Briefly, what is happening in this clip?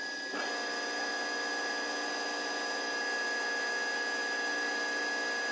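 Metal lathe cutting a large spinning metal disc with a carbide insert tool: a steady cutting hiss under several high, steady whining tones.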